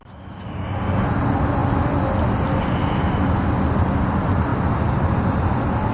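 Silence for about half a second, then a steady outdoor rumble, mostly deep, fades in and holds with no distinct events.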